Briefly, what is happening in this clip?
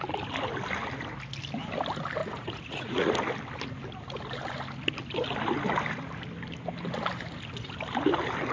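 Kayak paddle dipping into calm river water, stroke after stroke.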